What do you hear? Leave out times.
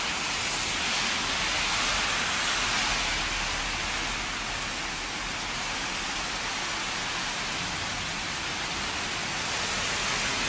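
Heavy rain pouring down with runoff water rushing across a road: a steady hiss that swells a little now and then.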